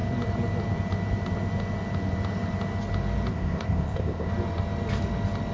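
Steady machinery hum with a thin high whine running over it, and a few light clicks from buttons being pressed on a control panel.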